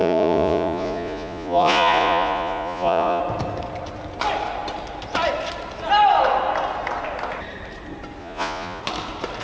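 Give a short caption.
Badminton doubles rally: racket strikes on the shuttlecock as sharp, irregular clicks, with bursts of voices in an echoing hall.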